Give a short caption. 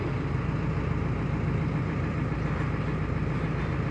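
Farm tractor's diesel engine running steadily at an even pitch.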